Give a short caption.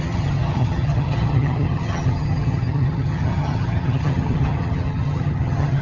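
Double-stack intermodal train's well cars rolling over a railway bridge: a steady low rumble with a few light clacks of wheels over the rails.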